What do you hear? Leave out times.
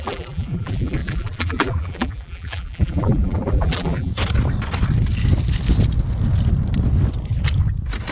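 Loose gravel crunching and clattering under feet and hands in many short irregular bursts, over a heavy low rumble of wind on the microphone.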